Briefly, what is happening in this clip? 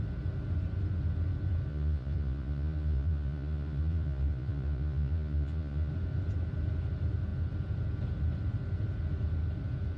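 BB 27000 electric locomotive running along the line, heard from its cab.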